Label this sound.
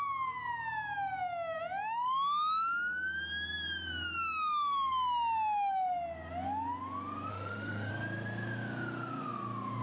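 fire truck siren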